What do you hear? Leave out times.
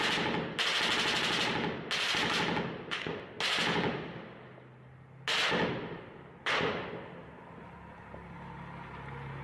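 Gunfire in urban combat.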